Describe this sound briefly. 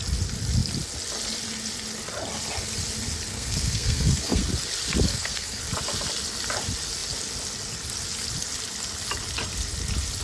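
Floured bass nuggets deep-frying in hot oil: a steady sizzle of bubbling oil.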